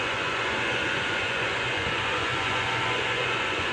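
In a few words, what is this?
machinery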